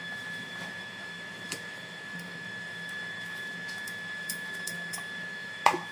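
Thick ground curd paste poured from a steel mixer-grinder jar into a wok of simmering pumpkin curry: a soft wet squish and a few faint clicks over a steady hum, then a sharp knock about five and a half seconds in as the jar is tapped against the wok.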